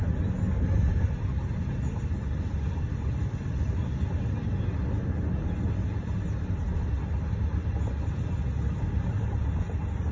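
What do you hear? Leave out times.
Steady low rumble of road noise inside a moving car's cabin: tyres and engine at highway speed.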